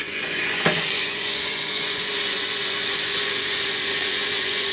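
Steady hiss of radio static from an RTL-SDR software-defined radio receiver with an HF upconverter, with a single click about a second in.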